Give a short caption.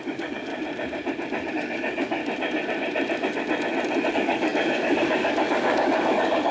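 A large-scale model train, two Bachmann Spectrum K-27 steam locomotives pulling a string of stock cars, running past on garden railway track.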